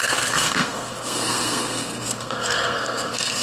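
Trading cards being handled: a few light clicks and taps, then a soft rustle of cards sliding against each other about a second in, with small ticks after.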